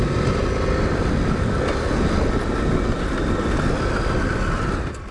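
KTM 1090 Adventure R's V-twin engine running under way on a dirt trail, heard together with riding noise from a helmet-mounted camera. The sound fades out about five seconds in.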